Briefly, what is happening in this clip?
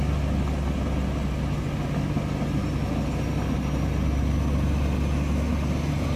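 Heavy diesel engine of a MAN 540 heavy-haul truck running steadily.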